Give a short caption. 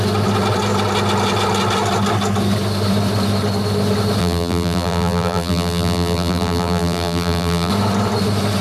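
Metal lathe running steadily with its motor and drive humming, turning a steel shaft while the tool takes a cut to form a shoulder; a faint high tone from the cut comes and goes.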